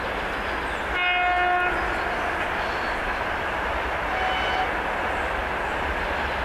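Horn of a 2M62UM twin-section diesel locomotive: a loud blast under a second long about half a second in, then a shorter, quieter blast a few seconds later, over the steady running of the Caterpillar-engined locomotive and its freight train.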